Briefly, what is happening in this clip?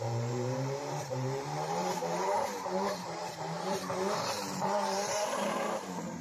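A car engine revving hard through a burnout, the revs bouncing up and down.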